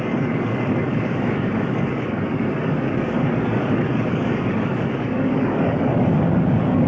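Rocket sled's rocket motors firing as it runs down the track carrying an F-111 escape module: a steady rushing rumble, a little louder near the end.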